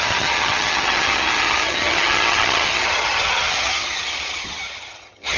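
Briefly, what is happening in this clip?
Electric drill boring injection holes into the floor along the base of a wall for anti-termite treatment, running loudly with a wavering pitch.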